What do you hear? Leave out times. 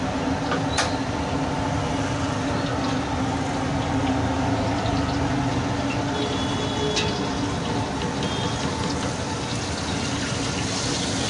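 Steady noise of a gas wok burner and hot oil sizzling in an iron wok.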